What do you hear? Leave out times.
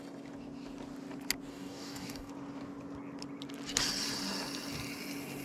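Small fishing boat's motor humming steadily at one pitch.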